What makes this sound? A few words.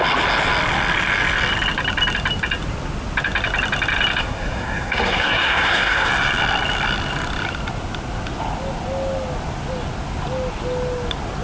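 fishing reel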